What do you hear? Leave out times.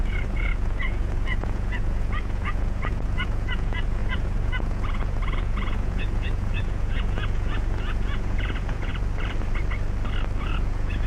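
A flock of waterbirds calling, with many short calls overlapping all through, over a steady low hum from the old film soundtrack.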